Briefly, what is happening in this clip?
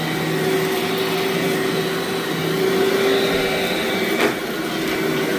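Vacuum cleaner running steadily over a heavily soiled carpet.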